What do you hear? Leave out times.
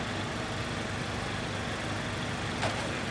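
Steady hum of busy street background noise with a low engine-like drone. Over it come several scattered sharp clicks of steel tongs striking a metal serving tray as the cook handles grilled whole chickens.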